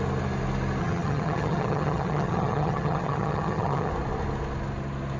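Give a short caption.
Engine of a Wacker Neuson RTSC3 remote-controlled trench roller running steadily as the roller drives over gravel.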